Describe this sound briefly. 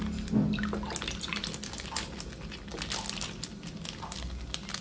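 A thin plastic bag crinkling as a milky dessert with black beans is poured from it into a bowl, with liquid splashing and dripping in short crackly bursts.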